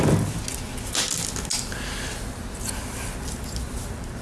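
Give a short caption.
Paper and card being handled on a tabletop.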